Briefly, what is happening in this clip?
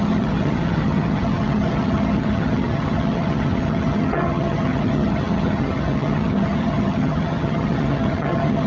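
Jewelry laser welding machine humming steadily with a few pitched tones as its power supply starts up, with sharp clicks.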